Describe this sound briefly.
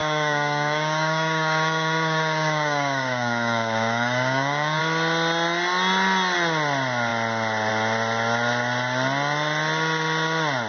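Chainsaw mounted in a chainsaw mill, ripping lengthwise through a log at high revs.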